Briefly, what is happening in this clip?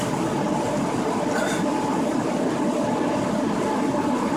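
DB Class 143 electric locomotive running at speed, heard from inside its driver's cab: a steady rolling and running noise with a hum of several steady tones.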